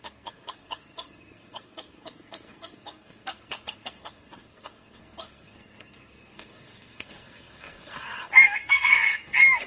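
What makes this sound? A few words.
rooster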